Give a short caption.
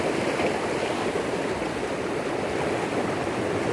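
Ocean surf washing over shoreline rocks, a steady rushing noise.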